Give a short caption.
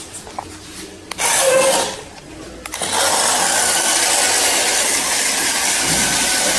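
Electric drive motors of a small homemade robot car whirring as it drives, in three runs.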